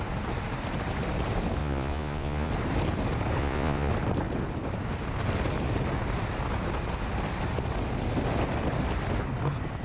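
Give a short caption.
Steady road and wind noise of a car driving along a street.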